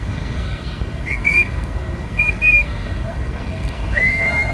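Shepherd's whistle commands to working border collies: a short rising whistle about a second in, two short whistles about halfway, and a longer whistle that rises and then holds near the end.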